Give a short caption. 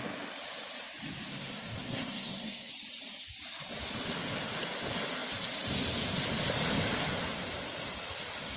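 Small sea waves breaking and washing up a sandy beach.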